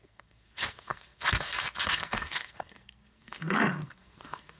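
A Shiba Inu scuffling and pawing at a feather cat-teaser toy on a tatami mat, with scratchy rustling and a sharp thump about one and a half seconds in. A short voice-like sound comes near four seconds in.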